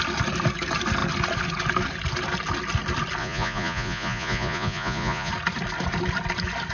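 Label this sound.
pouring milk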